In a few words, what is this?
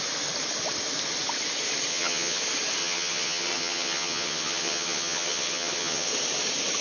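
stream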